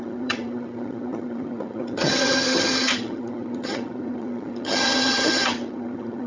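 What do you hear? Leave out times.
Plastic screen bezel of a Samsung NP305 laptop being pried off by hand.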